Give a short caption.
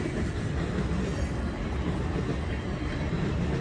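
Tank cars of a freight oil train rolling past on the rails: a steady loud rumble of wheels on track with a rhythmic clickety-clack as the trucks go by. A few brief high-pitched flashes of wheel noise cut in.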